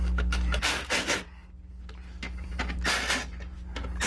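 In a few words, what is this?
cordless screwdriver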